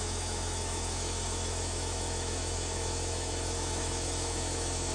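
Electric air compressor running steadily, a low motor hum under a hiss. It supplies the shop air that pressurizes the cylinder through the compression-tester hose, holding the valves shut while the stem seals are changed.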